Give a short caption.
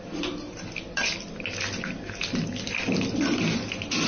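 Steel spoon mixing boneless chicken in a thick, wet marinade in a stainless steel bowl.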